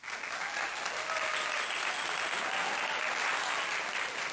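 Steady applause from a crowd, a dense clatter of clapping that starts a moment in.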